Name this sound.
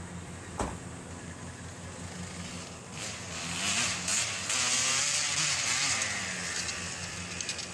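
dirt bike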